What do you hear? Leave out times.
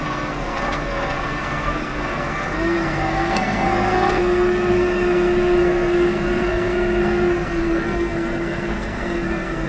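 Komatsu WA40 mini wheel loader's diesel engine running steadily at working revs, heard from inside the cab.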